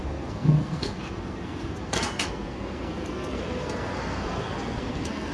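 Steady low rumble of street traffic, with a couple of short clicks about two seconds in.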